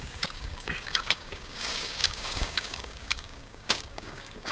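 Wild honeycomb being bitten and chewed: scattered sharp, wet clicks and smacks of the mouth working the sticky wax comb.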